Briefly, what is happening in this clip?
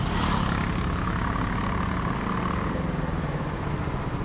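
Roadside traffic.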